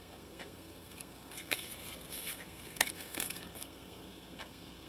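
Handmade paper cards being handled and opened: quiet rustling of card stock with a few light clicks and taps.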